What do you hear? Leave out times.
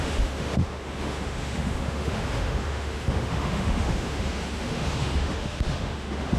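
Wind noise on the microphone and a steady low rumble as a snow tube is towed up a tubing-hill lift lane.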